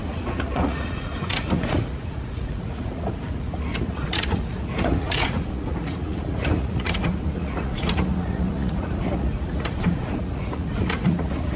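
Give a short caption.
BMW S54 straight-six being turned over by hand at the crankshaft pulley through a full revolution, with scattered irregular clicks and light knocks.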